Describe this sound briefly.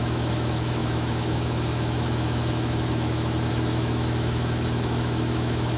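Zlín Z 42 light aircraft's piston engine and propeller running at a steady cruise setting: a constant, loud drone that holds one pitch throughout.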